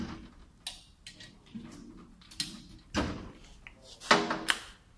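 Metal tools and a bare aluminium engine block being handled on a steel workbench: a run of sharp metallic clanks and short scraping sounds, the loudest about four and a half seconds in.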